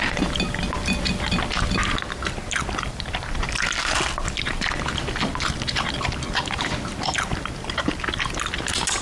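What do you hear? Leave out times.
Close-miked ASMR eating sounds: crunching and chewing, as of biting into crisp food.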